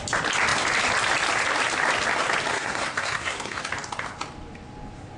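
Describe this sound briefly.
Audience applauding.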